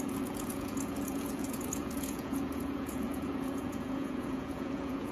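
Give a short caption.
Seafood cooking in a garlic-butter sauce in a pan, sizzling with faint scattered crackles over a steady low hum.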